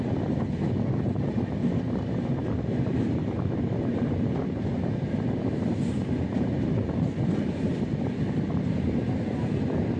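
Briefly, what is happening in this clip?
Steady rumble and wheel clatter of a passenger train running at speed, heard from inside a coach at an open window.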